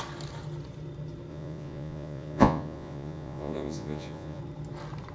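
A single sharp pop about two seconds in: hydrogen given off by zinc in hydrochloric acid igniting at a lit match held to the flask's mouth, the pop test for hydrogen. A low steady room hum runs underneath.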